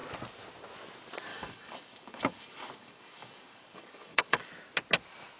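Sharp clicks over faint rustling: one about two and a half seconds in, then two quick pairs near the end.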